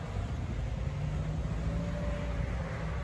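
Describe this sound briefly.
Farm tractor's diesel engine running steadily while working a disc plough through loose fill soil, its pitch drifting gently up and down.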